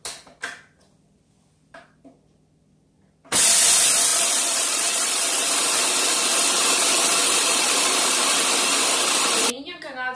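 Ninja blender's motor running on its high setting, grinding coffee beans: a loud steady noise that starts suddenly about three and a half seconds in and cuts off just before the end. Before it, a few light knocks as the lid is fitted on the jug.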